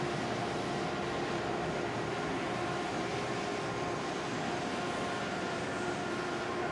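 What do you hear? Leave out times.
Tsugami BW12-III Swiss-type CNC screw machine running.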